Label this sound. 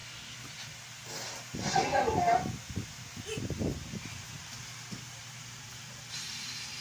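dog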